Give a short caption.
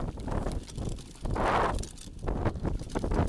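Mountain bike rolling fast down a rough grassy trail: tyre rumble and rattling of the bike over bumps, under heavy wind noise on the camera microphone that surges and drops several times.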